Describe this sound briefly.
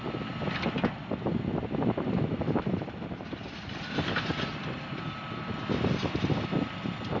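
Hydraulic excavator's diesel engine running under load as its scrap grapple grabs and swings tangled scrap steel and wire, with repeated clanks, crunches and scraping of metal throughout.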